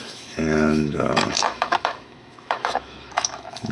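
A short hummed voice sound, then small hard stones clicking against each other: about seven sharp, separate clicks as they are handled and set in place.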